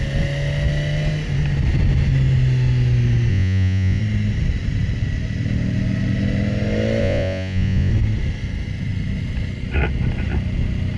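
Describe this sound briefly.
BMW S1000XR's inline-four engine under way, its pitch climbing as it is revved and dropping back at gear changes and off the throttle, over a steady rush of wind.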